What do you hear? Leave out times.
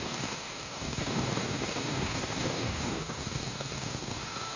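Homemade sawmill bandsaw running, its blade cutting lengthwise through a log: a steady machine drone with sawing noise.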